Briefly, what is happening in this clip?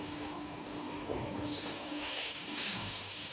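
Factory workshop noise.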